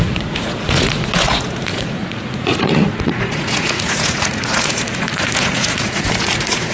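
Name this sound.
packing wrap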